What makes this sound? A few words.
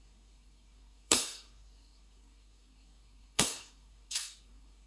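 airsoft pistol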